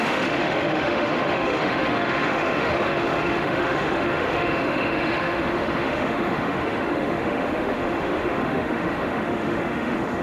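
Freight train rolling past on the rails, a steady rumble and rail noise with faint wheel squeal, slowly fading as the train draws away.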